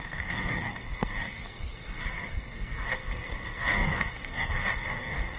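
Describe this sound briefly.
Water lapping against the hull of a small boat on a calm sea, in uneven swells of noise.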